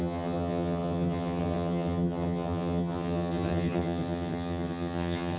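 A motor comes in suddenly at the start and runs on steadily with an even, engine-like hum over a background hiss.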